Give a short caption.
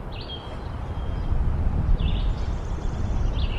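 Songbirds chirping in short, repeated calls over the steady rush of a stream.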